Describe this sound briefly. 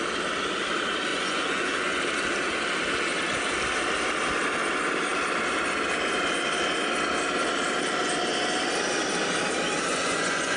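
Electric motors and gearboxes of several radio-controlled scale crawler trucks whining as they drive through a muddy puddle, the pitch rising and falling with the throttle.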